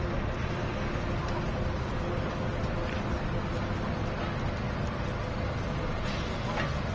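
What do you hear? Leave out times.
City street traffic: a steady rumble of passing vehicles.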